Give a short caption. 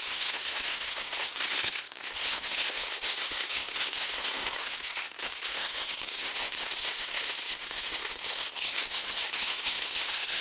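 Plastic packaging crinkling and rustling as a pair of flip-flops in a clear plastic bag is pulled from a poly mailer and handled, a dense run of small crackles.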